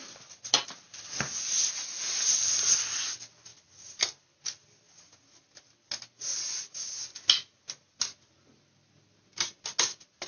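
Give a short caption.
Scattered plastic clicks and rattles from a LEGO-brick rifle and its handling.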